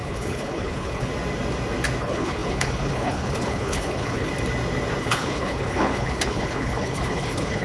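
Steady rushing background noise with a faint thin tone in it, broken by half a dozen sharp clicks scattered through.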